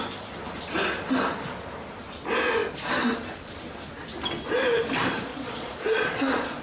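A person's heavy breathing with voiced gasps, in short separate bursts about a second or so apart.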